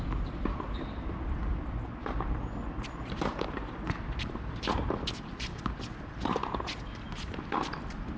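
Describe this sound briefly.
Tennis rally on a hard court.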